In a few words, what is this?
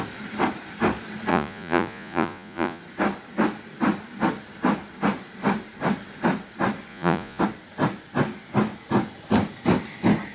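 steam locomotive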